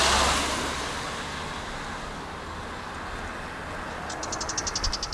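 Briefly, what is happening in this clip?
Road traffic.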